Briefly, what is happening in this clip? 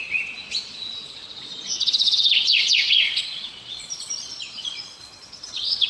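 Small songbird singing.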